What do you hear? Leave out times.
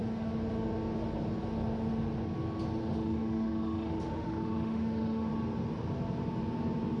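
Roller coaster lift mechanism hauling the train backwards up the incline: a steady mechanical drone made of several held tones over a rumble.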